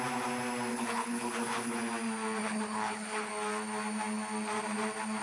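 A 7-inch FPV quadcopter's motors and propellers whir steadily in flight, close to the onboard camera, with a thin high whine above them. The pitch drops slightly about two and a half seconds in as the throttle eases.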